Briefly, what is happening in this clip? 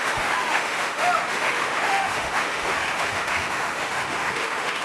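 Audience applauding, a dense patter of clapping that slowly tapers off.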